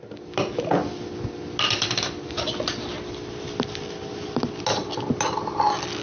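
A metal jar lid and a spoon knocking against a glass mustard jar: a series of sharp clinks and knocks at irregular intervals, over a faint steady hum.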